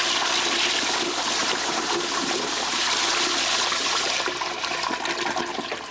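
Toilet flushing: a loud rush and gurgle of water that tapers off near the end.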